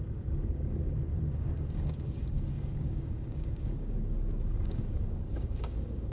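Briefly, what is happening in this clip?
Car cabin noise while driving.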